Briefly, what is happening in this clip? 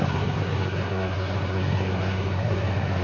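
SAME Laser 110 tractor's diesel engine running steadily under working load, its note changing abruptly a few times.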